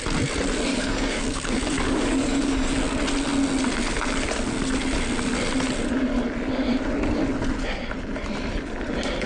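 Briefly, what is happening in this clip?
Ibis Ripley mountain bike being ridden along a dirt trail: tyres rolling over dirt and rock, with rattles and sharp knocks from the bike throughout.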